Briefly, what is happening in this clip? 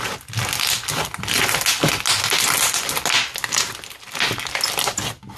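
Crunchy slime studded with small beads crackling softly as it is worked in a bowl with a spatula.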